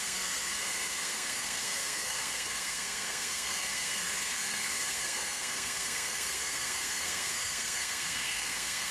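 Steady hiss of steam from a standing LMS Class 5MT 'Black 5' 4-6-0 steam locomotive. The steam is blowing off above the boiler at the safety valves and escaping around the front of the cylinders.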